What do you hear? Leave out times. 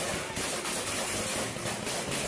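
Gunfire, a string of sharp cracks at uneven intervals, from security forces firing on protesters, in a loud, rough field recording with a dense noise hiss throughout.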